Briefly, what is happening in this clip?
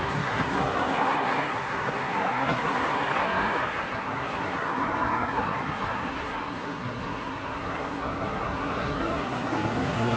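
Road traffic passing close by.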